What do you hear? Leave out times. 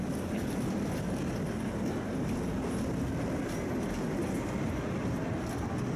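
Electric tram running along its tracks, heard from aboard: a steady rumble of wheels on rail and running gear.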